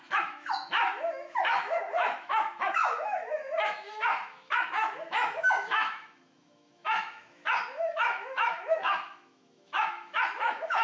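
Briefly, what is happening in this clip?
Vizsla puppy and adult Vizsla barking at each other in play: runs of short, rapid barks and yips, broken by a few brief pauses.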